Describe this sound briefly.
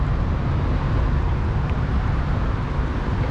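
Wind rumbling on a bike-mounted camera's microphone while cycling.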